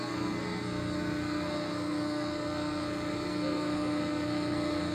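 DAVI four-roll hydraulic plate roll running, its hydraulic pump and motor giving a steady hum with a constant whine.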